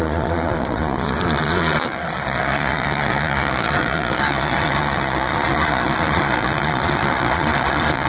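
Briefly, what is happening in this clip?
Pickup truck engine idling steadily through a straight-piped 2.5-inch exhaust with no muffler.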